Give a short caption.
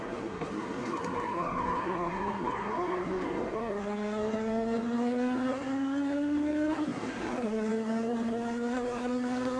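Porsche engine heard from inside the cabin, driven hard on a race track.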